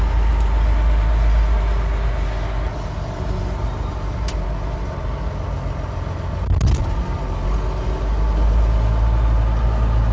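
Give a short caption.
Tractor engine running steadily under load as the tractor drives, heard from inside the cab.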